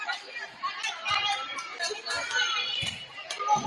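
Indistinct chatter of girls' voices and spectators echoing in a school gymnasium, with a few short sharp knocks.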